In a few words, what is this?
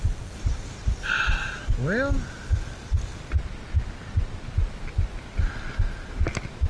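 human voice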